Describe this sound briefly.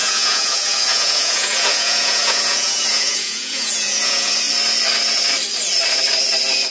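Handheld power saw cutting through wood, its motor running steadily under load.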